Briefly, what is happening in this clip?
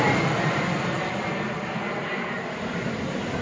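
Jet engines of a four-ship military formation flying past overhead.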